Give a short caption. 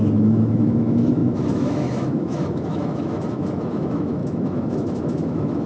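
Running noise inside a KiHa 40 diesel railcar travelling at about 45 km/h: the steady rumble of wheels on rail under the diesel engine's drone.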